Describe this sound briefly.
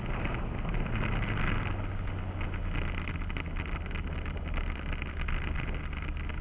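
Motorcycle engine running under way, heard through heavy wind noise on the microphone.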